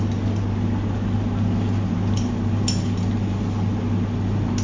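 Pot of water at the boil on an electric cooktop, with a steady low hum and a faint even bubbling. A few faint light clicks of a spoon come as salt is added.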